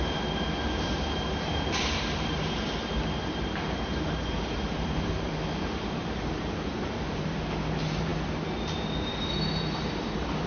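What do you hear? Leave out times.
MRT Jakarta electric metro train in an underground station.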